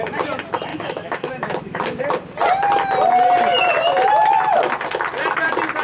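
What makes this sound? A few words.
clapping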